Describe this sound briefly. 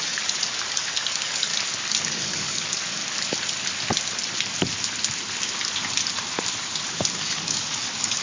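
Heavy, steady rain hissing down.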